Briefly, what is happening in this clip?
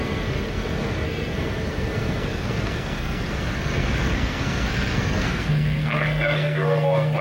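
Propeller airliner's piston engines droning through the landing approach and rollout.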